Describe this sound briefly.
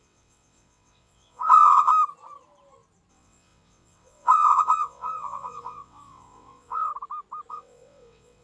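Zebra dove (perkutut) singing.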